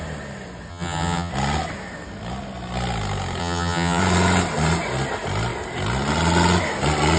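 Isuzu off-road pickup's diesel engine revving hard under load in deep mud, its pitch climbing and dropping back several times as the throttle is worked on and off.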